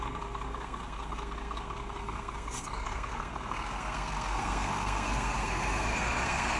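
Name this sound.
excavator engine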